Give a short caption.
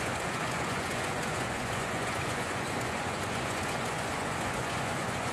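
Long S gauge model freight train rolling by close at hand: the metal wheels of the cars running over the track make a steady rolling noise.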